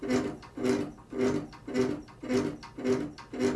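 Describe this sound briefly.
Severely out-of-balance ceiling fan.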